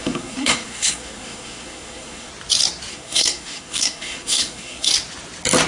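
Scissors snipping through burlap ribbon to cut a dovetail end: two light clicks, then six crisp snips about half a second apart from about three seconds in.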